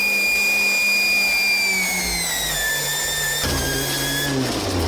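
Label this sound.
blender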